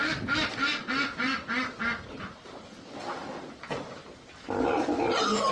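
Pigs grunting in a quick series, about three grunts a second, then a louder, rougher stretch of grunting about four and a half seconds in.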